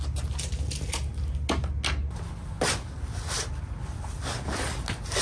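Heavy canvas tent fabric rustling as it is shifted by hand, with scattered sharp clicks and taps from a metal hand-held grommet punch tool being picked up and set against the canvas.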